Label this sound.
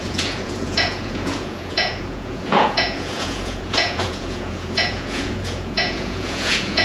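clock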